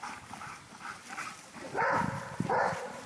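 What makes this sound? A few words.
dog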